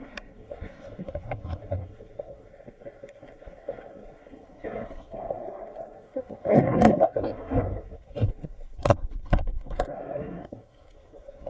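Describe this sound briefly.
Muffled underwater sound of water moving and gurgling around a camera just below the surface, with a droning hum.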